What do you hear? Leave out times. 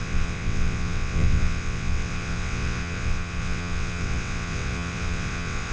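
A 2004 Volkswagen Jetta driving along a road, heard as a steady low engine and tyre rumble with wind noise on the microphone.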